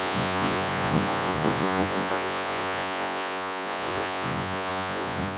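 Steady rush of shallow river water flowing around a bamboo raft, with wind buffeting the microphone in low rumbles.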